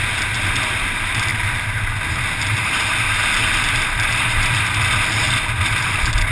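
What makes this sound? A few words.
riding noise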